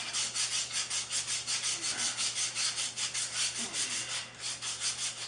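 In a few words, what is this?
emery cloth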